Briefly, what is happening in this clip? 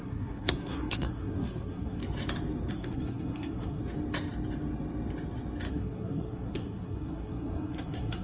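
Handling noise.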